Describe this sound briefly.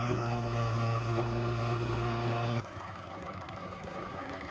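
JCB 3DX backhoe loader's diesel engine running under load in mud, in loud spells that rise and drop off abruptly.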